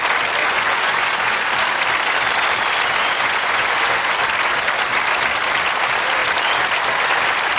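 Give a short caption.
Concert-hall audience applauding, a dense, even clapping that holds steady throughout.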